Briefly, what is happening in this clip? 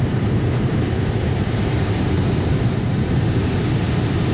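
Pickup cab's HVAC blower fan running fast with a steady rush of air, switching on abruptly as the new blower motor resistor is plugged in: the fan working again after the resistor was replaced.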